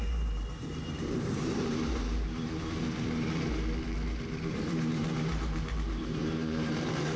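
Motorcycle engines running on the move, the nearest bike's engine note rising and falling a few times with the throttle, with wind rumbling in gusts on the microphone.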